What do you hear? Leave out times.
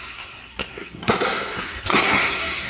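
Pickleball paddles striking a plastic pickleball in a fast rally.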